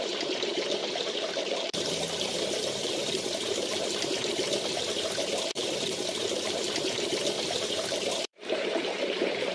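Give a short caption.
Water steadily splashing and trickling into a fish pond, stirring the surface into bubbles.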